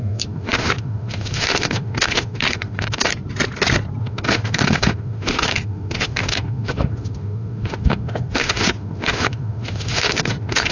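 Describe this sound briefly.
A serrated knife sawing through a pan-toasted sandwich, the crisp bread crust crunching and scraping under the blade.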